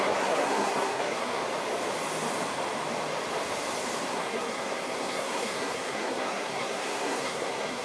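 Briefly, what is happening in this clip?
Type 25T passenger coaches of a through train running past on the rails: a steady rush of wheel and air noise.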